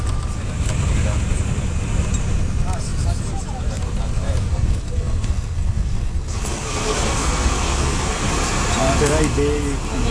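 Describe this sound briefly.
Steady low rumble of road and engine noise heard from inside a moving car.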